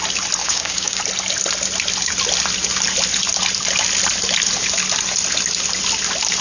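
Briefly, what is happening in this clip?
Spring water trickling and splashing steadily as thin streams from a pipe fall into a stone-walled pond.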